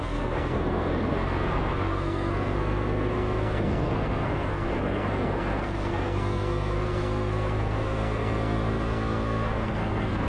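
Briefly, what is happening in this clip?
Motorcycle engine running under way, its pitch climbing and dropping back several times as the bike accelerates and slows, with wind rushing over the microphone.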